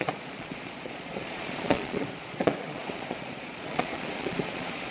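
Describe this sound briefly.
Fireworks and firecrackers going off across a city.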